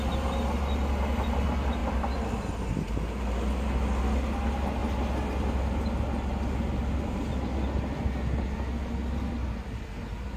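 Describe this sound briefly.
Heavy diesel earthmoving machinery running under load.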